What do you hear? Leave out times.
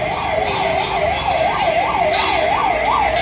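Ambulance siren sounding a fast yelp.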